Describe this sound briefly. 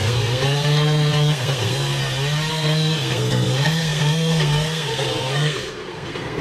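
Chainsaw cutting into a large log.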